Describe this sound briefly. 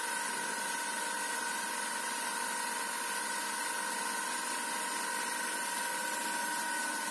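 Thread-rolling machine running continuously: a steady, loud mechanical noise with a high hiss and an even whine held at a couple of pitches.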